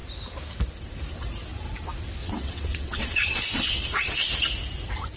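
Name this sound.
animal calls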